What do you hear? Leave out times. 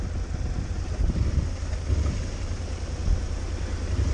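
Honda NC750X's parallel-twin engine running as the motorcycle rides over a rocky, loose-stone track, a steady low rumble. Frequent short knocks and clatter come from stones under the tyres and the suspension.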